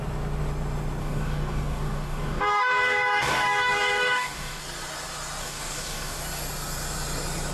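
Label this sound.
car horn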